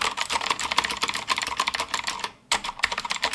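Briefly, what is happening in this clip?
Mechanical keyboard with clicky Cherry MX Blue switches typed on fast and hard: a dense, continuous clatter of keystrokes, broken only by a few brief pauses.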